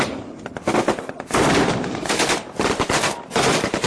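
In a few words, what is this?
gunfire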